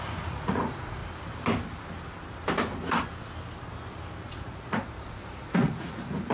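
Iron bench holdfasts and clamps being set on a wooden workbench: about ten irregular sharp knocks and clicks of metal against wood, some in quick pairs.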